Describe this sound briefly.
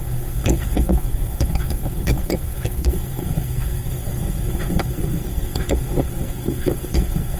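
Kaleidoscope being turned: irregular light clicks and clinks, some in quick clusters, over a faint steady hum.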